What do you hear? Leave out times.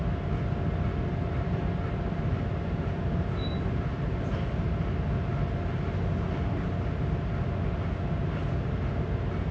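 Steady low rumble of a ship under way, heard inside the wheelhouse: engine and machinery noise carried through the hull, with a steady higher hum over it.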